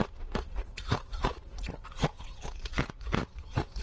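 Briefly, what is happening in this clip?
Crushed ice being bitten and chewed, a quick run of crisp crunches that goes on without a break.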